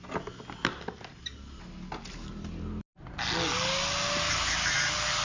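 A few sharp clicks and knocks of metal parts being handled. About three seconds in, a handheld angle grinder spins up with a rising whine and grinds loudly, cutting into the metal end of an air-conditioner coil.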